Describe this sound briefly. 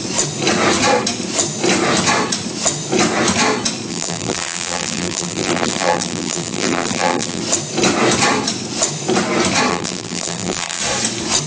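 15 HP St. Mary's sideshaft hit-and-miss gas engine running, with repeated sharp clacks from its drop-cam igniter and mechanical valve gear over a steady mechanical clatter.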